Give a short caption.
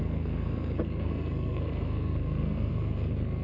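Yamaha Riva scooter's engine running hard under throttle while riding off-road, its note rising and falling.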